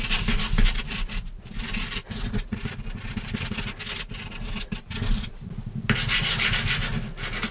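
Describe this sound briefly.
A charcoal pencil scratching across toned paper in quick, short, repeated strokes, pressed firmly to lay in darker marks.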